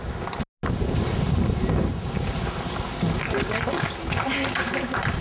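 Wind noise on the microphone. After a sudden break, horses' hooves clip-clop on concrete, the hoof strikes sharp and more frequent in the last couple of seconds.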